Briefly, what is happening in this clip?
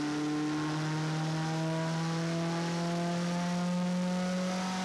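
Tuned Subaru WRX STI's turbocharged flat-four engine running under load on a chassis dyno. Its pitch climbs slowly in long sweeps, with several sudden changes in pitch along the way.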